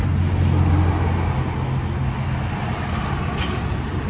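A motor vehicle on the nearby road, its engine hum swelling about a second in and then easing off. A short sharp click sounds near the end.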